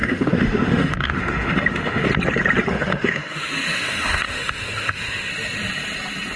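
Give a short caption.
Scuba regulator breathing underwater: hissing inhales and bubbling exhales that swell and ebb in several slow breath cycles.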